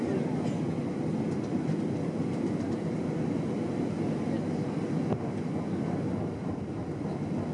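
Steady low rumble of airflow and engine noise inside the cabin of an Airbus A320 on descent for landing, with a single light knock a little past five seconds in.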